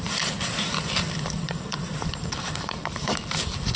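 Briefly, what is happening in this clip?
Scattered sharp crackles and pops from a hot aluminium Trangia mess tin of spaghetti as cream sauce is squeezed in from a plastic pouch, which crinkles in the hand.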